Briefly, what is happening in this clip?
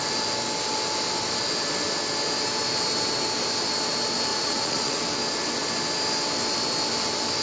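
Steady, unbroken hiss and hum of a continuous TIG weld on copper-nickel pipe, with the welding equipment and workshop machinery running as one even noise.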